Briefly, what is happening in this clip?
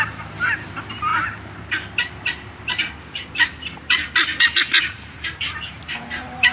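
A flock of helmeted guineafowl calling.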